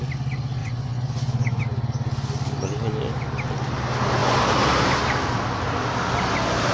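An engine running steadily nearby with a fast low throb, joined by a swell of rushing noise about three and a half seconds in. A few faint short high chirps sound over it.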